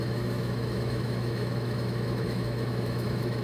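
A steady low hum over an even hiss, unchanging throughout.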